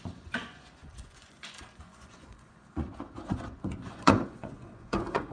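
The hood of a 2005 Toyota Prius being unlatched and lifted open: a few light clicks, then a run of metallic clunks and knocks from about two and a half seconds in, the loudest about four seconds in.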